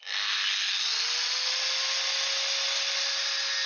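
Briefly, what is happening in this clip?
Angle grinder with a cutting disc cutting through a steel strip clamped in a vise.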